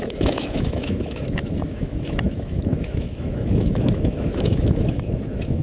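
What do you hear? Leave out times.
Mountain bike descending a dirt trail at speed: wind buffeting the chest-mounted camera's microphone and the tyres rumbling over the ground, with scattered sharp rattles and knocks from the bike on rough terrain.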